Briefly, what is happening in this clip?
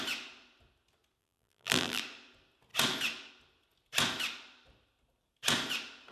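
Corded electric staple gun firing staples through a carpet tile into the underside of a wooden stair tread.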